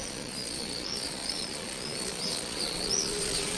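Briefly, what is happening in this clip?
Small birds chirping over and over in quick, high, twittering calls, over steady background noise.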